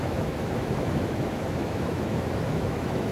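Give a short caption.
Mountain river water pouring over rocks at a small waterfall cascade, a steady, even rush with no breaks.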